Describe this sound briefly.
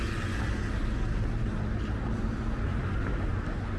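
City street ambience.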